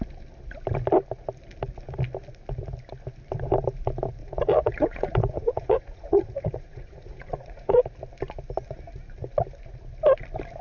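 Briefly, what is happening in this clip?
Muffled underwater sound through a GoPro's waterproof housing: irregular gurgles and knocks of water moving against the housing as the snorkeler swims, over a low rumble.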